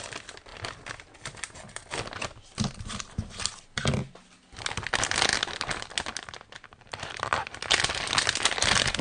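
A plastic kit parts bag being handled and torn open, crinkling irregularly with sharp crackles, loudest in the last few seconds.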